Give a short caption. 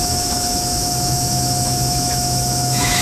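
Electric mountain-railway train standing at a platform with a steady hum, two short bursts of air hiss.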